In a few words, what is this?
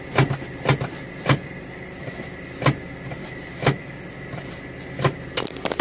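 parking brake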